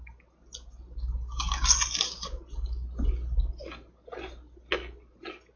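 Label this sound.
chewing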